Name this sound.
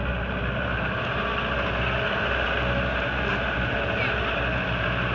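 skid steer loader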